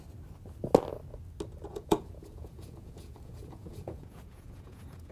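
Refrigerator's lower back access panel being handled and lined up against the cabinet for its screws: a few short taps and knocks, the sharpest about a second in and just after two seconds, then a smaller one near the end.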